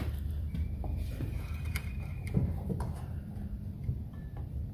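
Scattered light knocks and clicks of a wooden blank being handled and set against the fence on a compound miter saw's table, with the saw not yet running.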